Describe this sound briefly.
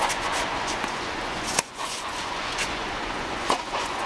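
Tennis ball struck by rackets and bouncing on the court during a rally.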